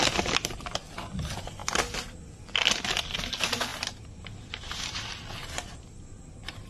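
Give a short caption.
Plastic vermicelli packet crinkling as it is handled and opened, in a string of short rustling bursts.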